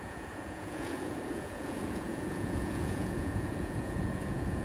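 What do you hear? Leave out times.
JCB Fastrac tractor running a direct-drive, PTO-driven Major Cyclone mower as it chops into a wet square bale of wheat straw.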